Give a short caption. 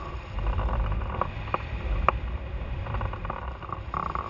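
Air rushing past a camera mounted on a hang glider in flight: a steady low rumble of wind buffeting.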